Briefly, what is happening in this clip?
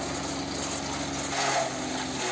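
Mahindra Yuvo 575 tractor running its PTO-driven shredder.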